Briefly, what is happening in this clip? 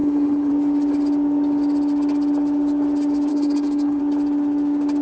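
Paintbrush stroking paint onto a wooden box, a faint scratchy brushing, over a steady hum.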